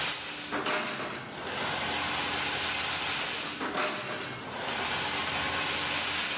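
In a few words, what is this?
fence machine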